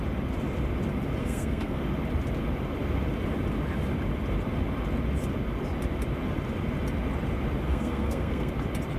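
Cabin noise of an Airbus A321 taxiing, its CFM56-5B engines at idle thrust: a steady low rumble and hiss heard from inside the cabin near the wing, with a few faint clicks.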